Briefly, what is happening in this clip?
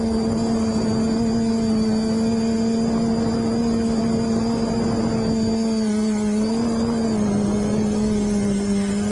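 Quadcopter's electric motors and propellers buzzing steadily in flight, heard close from a camera mounted on the craft.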